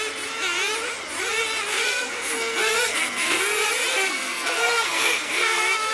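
Several nitro RC cars' small glow engines running high-pitched and overlapping, each rising and falling in pitch as the cars accelerate and slow around the track.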